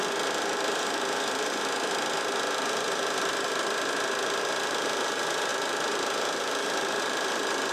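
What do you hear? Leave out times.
Home-movie film projector running steadily, an even mechanical whir that does not change.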